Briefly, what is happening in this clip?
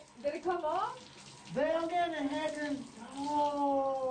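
Handheld shower head spraying water over a bathtub, with a person's long, wordless vocal cries over it, several of them, mostly falling in pitch.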